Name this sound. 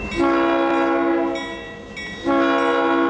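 train horn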